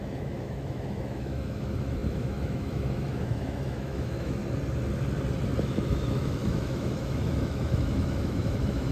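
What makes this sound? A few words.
air conditioner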